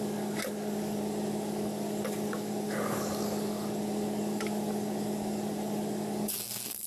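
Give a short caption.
A steady machine hum.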